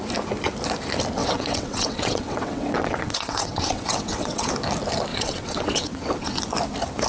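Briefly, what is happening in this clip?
Close-miked eating of crispy fried cheese balls: bites and chewing with many sharp, irregular crunches.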